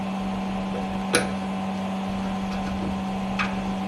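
Two short metal clicks as the air piston and spring are worked into the upper housing of a puncture valve, the louder one about a second in and a fainter one near the end, over a steady low hum.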